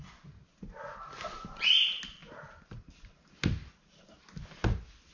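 Springer spaniel puppy giving a high-pitched whine about a second in, then two sharp knocks about a second apart.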